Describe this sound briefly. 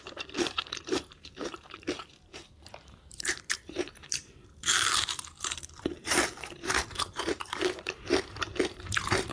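Close-up crunching and chewing of crispy battered onion rings, very crunchy.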